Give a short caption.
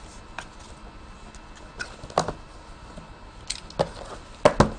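A trading card pack torn open by hand.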